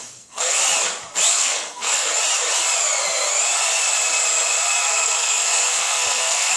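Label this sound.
RC car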